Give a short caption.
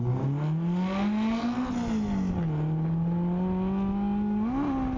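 Toyota AE86 Corolla drift car's engine revving up and down hard as the car slides, with tyres squealing.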